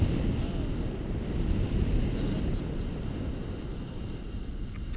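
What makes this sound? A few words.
wind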